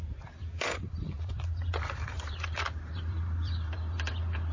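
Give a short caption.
Metal sockets and tools clinking and clicking in a plastic socket-set case as someone rummages for a 10 mm socket.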